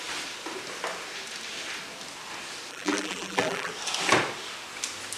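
Kitchen handling noises: objects knocked and moved about on a counter, a few sharp clatters about three to four and a half seconds in, the loudest near the end of that run.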